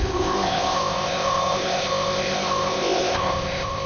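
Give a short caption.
Chainsaw revving up and down in short bursts.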